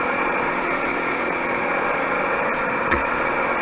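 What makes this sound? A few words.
ATV engine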